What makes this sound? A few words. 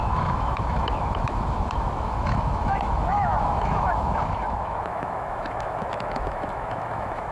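wind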